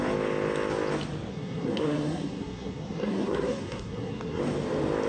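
A power tool from renovation work on the floor above, running in four short bursts of up to about a second each.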